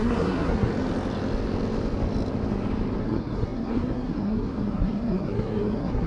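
Yamaha Mio scooter's small single-cylinder engine running at cruising speed, heard under steady wind rush buffeting the helmet-cam microphone.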